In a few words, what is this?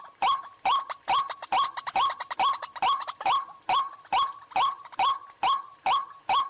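waterhen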